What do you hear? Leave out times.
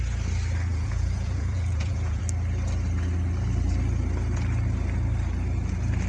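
Car cabin noise while driving: a steady low engine and road rumble.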